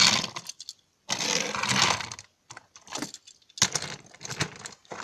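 Hard plastic toy pieces of Tomy Trackmaster push-along Sandy and Carly clicking, rattling and scraping as they are handled. Sandy is being set back down on the plastic track and unhooked from Carly. There are two scraping, rattling bursts in the first half, then a handful of sharp clicks.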